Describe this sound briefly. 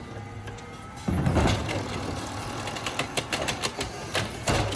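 Automated side-loader garbage truck emptying a recycling cart.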